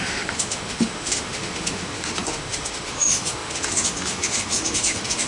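A puppy gnawing on a pine cone: quick, irregular crunching clicks as its teeth work the cone's scales.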